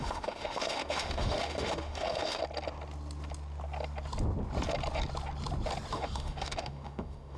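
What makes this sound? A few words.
footsteps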